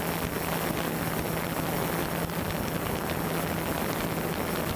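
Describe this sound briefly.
Multirotor drone's motors and propellers humming steadily at one unchanging pitch, with wind rushing over the microphone.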